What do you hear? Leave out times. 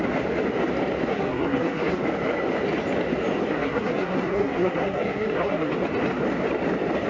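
NJ Transit commuter train sounding its horn in two blasts.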